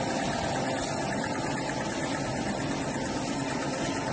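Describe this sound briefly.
Toilet paper and kitchen towel converting line with nested embossing lamination, running steadily: a continuous machine noise with several constant tones and no change in level.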